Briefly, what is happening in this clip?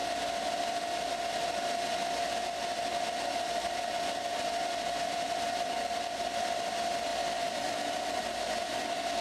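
Small CNC lathe turning a steel axle under flood coolant: the machine runs steadily with a constant high whine over a hiss of cutting and coolant spray.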